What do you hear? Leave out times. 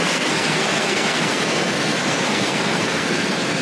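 River rapids rushing over rocks.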